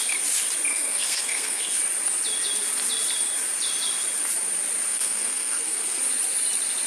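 Steady high-pitched insect buzz, like a cricket or cicada, with a few sharp clicks in the first second and a half and several short chirps around the middle.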